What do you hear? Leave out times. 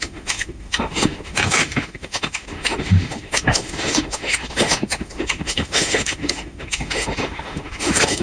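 Close-miked chewing of thin wheat pancakes rolled around vegetables: irregular crisp crunches, wet mouth clicks and lip smacks.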